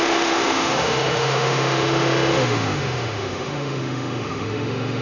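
Engine of a Wood-Mizer LX150 portable band sawmill running steadily, then a little under halfway through its pitch drops as it is throttled back, running on lower and less even.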